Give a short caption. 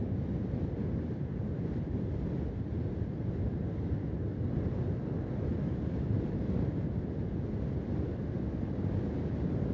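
Motorcycle riding noise picked up by a helmet-mounted camera: wind rush over the microphone mixed with engine and road noise.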